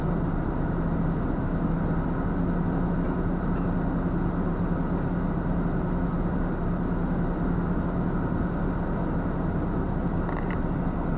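Diesel engine idling steadily with an even low hum, heard from inside a truck cab.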